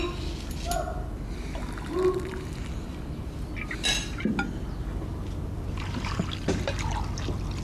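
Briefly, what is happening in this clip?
Breakfast-table sounds: tea poured from a ceramic teapot into a cup.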